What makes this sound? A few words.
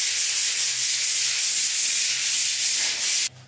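hand sanding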